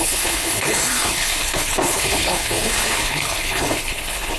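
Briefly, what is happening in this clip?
A steel ladle stirring and scraping a thick spinach masala that is frying with a steady sizzle in a pan, with sharp clicks now and then as the ladle knocks against the pan.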